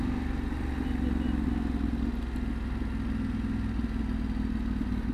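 Yamaha Ténéré 700's parallel-twin engine running steadily at low speed as the motorcycle rides along a narrow lane.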